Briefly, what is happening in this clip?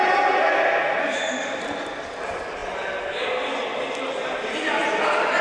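Players' voices calling and shouting across a reverberant sports hall, with a futsal ball knocking a few times on the wooden court floor.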